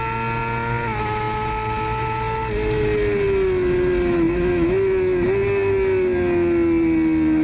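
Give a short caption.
Kawasaki ZX-6R 636 inline-four engine at racing revs.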